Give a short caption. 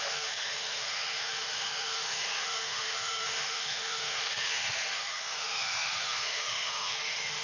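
Handheld electric angle grinder with an abrasive wheel running against the steel rod of a hydraulic cylinder: a steady motor whine over a continuous grinding hiss.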